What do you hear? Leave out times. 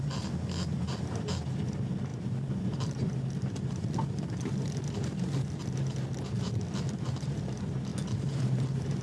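A motor vehicle's engine running steadily with a low hum, with scattered knocks and rattles.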